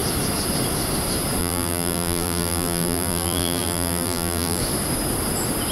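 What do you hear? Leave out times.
Rainforest cicadas buzzing in a steady, high-pitched chorus.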